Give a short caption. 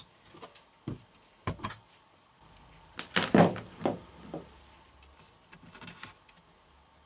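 Hands handling and fitting a metal drawer slide, plastic parts and a wooden board: scattered clicks, knocks and light metallic clatter.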